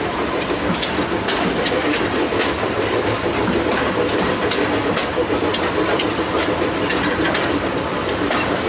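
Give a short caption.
760 mm narrow-gauge forest-railway steam train running along the track: a steady loud rumble with wheels clicking and clattering over the rail joints, and a hiss of steam.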